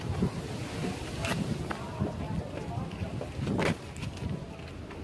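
Footsteps and shoe scrapes on rough rock, a scatter of short sharp clicks, over a low rumble of wind on the microphone; a louder rushing scrape about three and a half seconds in.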